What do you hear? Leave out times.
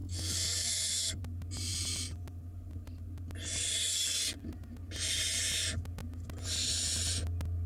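Barn owl nestling's hissing begging calls.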